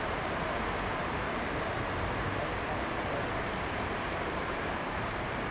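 Steady city traffic din, an even rushing noise with no single vehicle standing out. A few short, faint high chirps come over it.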